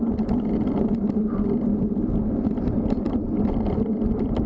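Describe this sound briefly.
Steady riding noise from a bicycle on a paved path, picked up by a bike-mounted camera: a constant hum of tyres rolling on concrete mixed with wind on the microphone. Frequent small clicks and rattles run through it.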